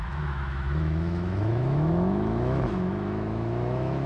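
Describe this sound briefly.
Mercedes-Benz SLS AMG Roadster's 6.2-litre naturally aspirated V8 idling steadily.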